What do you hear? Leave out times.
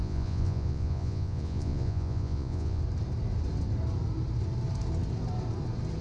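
Probat L5 drum coffee roaster running mid-roast: a steady hum from the drum and fan, with a patter of faint clicks as the beans tumble in the rotating drum.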